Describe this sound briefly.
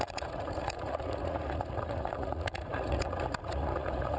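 Mountain bike riding over a dirt singletrack, heard through a mounted action camera: a steady rumble of tyres on dirt and wind on the housing, with frequent clicks and rattles from the bike.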